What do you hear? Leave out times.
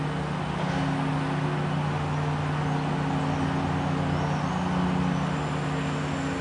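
Steady low engine hum with a constant pitch, over a background of city traffic noise.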